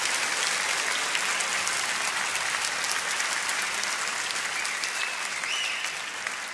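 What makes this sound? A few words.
applause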